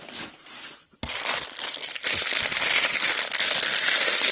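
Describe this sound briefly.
50p coins clicking and clinking as they are handled and sorted one at a time.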